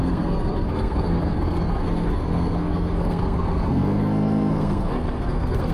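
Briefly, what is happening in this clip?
ATV engine running through a Barker's Performance aftermarket exhaust while cruising at a steady pace.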